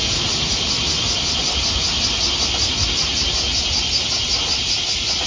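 A steady chorus of cicadas, a pulsing high buzz, over a low rumble.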